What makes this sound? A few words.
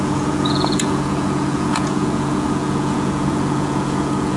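hum and trills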